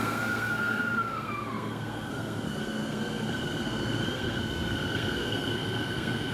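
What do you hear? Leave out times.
E217-series electric train pulling away from the platform.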